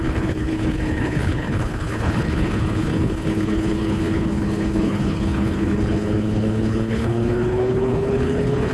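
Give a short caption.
Yamaha R6 inline-four sportbike engine at motorway speed under heavy wind rush. The engine note holds steady.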